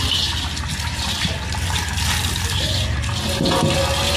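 Water running from a tank's tap into a stainless steel bowl as the bowl is rinsed, a steady splashing hiss. About three and a half seconds in there is a knock followed by a short ringing tone.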